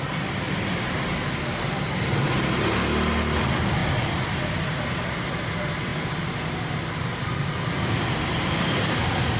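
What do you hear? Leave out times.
Road traffic going by.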